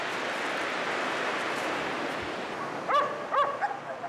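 Surf washing over a shingle beach, swelling and fading, then a dog barks twice in quick succession, high sharp barks, with a smaller third yap just after.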